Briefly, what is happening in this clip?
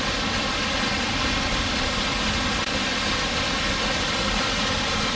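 Steady rush of a waterfall and the river tumbling below it, an even, unbroken noise.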